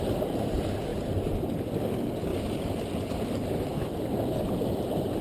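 Steady wind rumbling on the microphone, mixed with surf washing against the rocks of a jetty.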